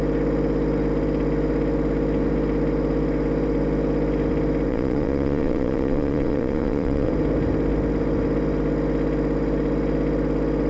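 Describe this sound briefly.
Kubota B2601 compact tractor's three-cylinder diesel engine idling steadily, with an even, unchanging hum.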